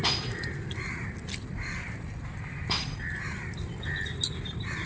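Crows cawing again and again in short, harsh calls over a steady low hum, with a sharp clatter near the end.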